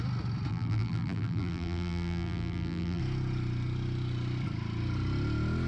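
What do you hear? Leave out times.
IZh Planeta 4 motorcycle's single-cylinder two-stroke engine running on the move.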